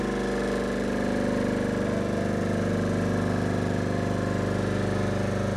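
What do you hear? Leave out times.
Hatlapa V150 marine air compressor, a reciprocating compressor driven by an electric motor, running steadily with a fast, even pulsing beat.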